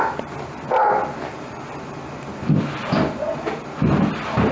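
A dog barking: about six short, separate barks over a few seconds.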